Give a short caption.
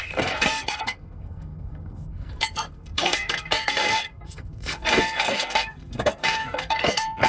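Steel ratchet-type jack stand being set under a car.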